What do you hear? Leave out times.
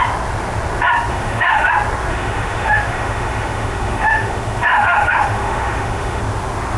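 Dogs barking repeatedly.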